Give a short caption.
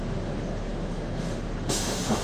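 Double-decker bus engine idling while the bus stands at a stop, heard from inside on the upper deck, with rattles and a few sharp knocks from the body.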